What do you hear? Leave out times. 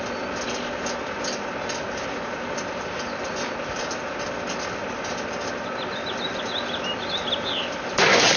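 A microwave oven runs with a steady hum and scattered crackling ticks while an aerosol can of Silly String heats inside.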